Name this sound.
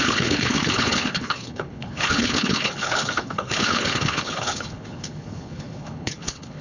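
pull-start engine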